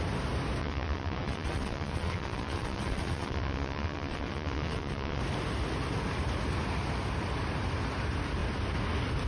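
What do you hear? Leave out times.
Heavy rain pouring in a steady hiss, driven by strong wind.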